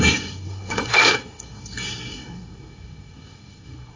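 A man's "ay" exclamation trailing off. About a second in comes a short, sharp, loud burst that is the loudest sound, then a fainter one near two seconds, then near quiet.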